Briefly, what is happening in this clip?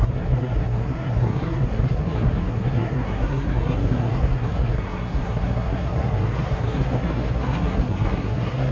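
Steady wind rushing and buffeting over the microphone of a camera on a bicycle coasting fast downhill, a continuous low rumble with no break.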